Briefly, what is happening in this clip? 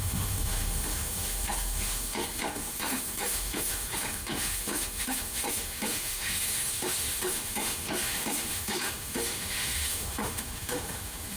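Rice noodles stir-frying on a flat iron griddle.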